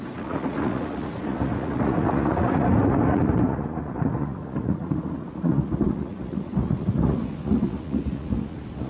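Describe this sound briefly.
Close thunder rolling.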